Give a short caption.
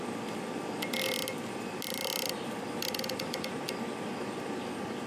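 Turret on a Tangent Theta 5-25 riflescope being dialed, giving runs of crisp, positive detent clicks in several short bursts with pauses between.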